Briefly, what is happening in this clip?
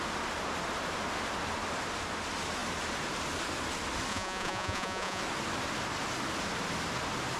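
Steady, even rush of flowing creek water.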